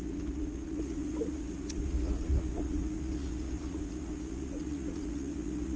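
Electric bow-mounted trolling motor on a bass boat running with a steady hum, over low rumble, with a few light knocks on the boat's deck.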